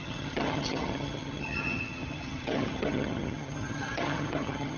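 Sharp bangs in pairs, the two a third of a second apart, three pairs about a second and a half apart, over a steady low background rumble.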